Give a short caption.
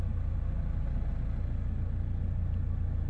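A 1994 John Deere 310D backhoe's diesel engine idling steadily, the sound mostly low-pitched and even throughout.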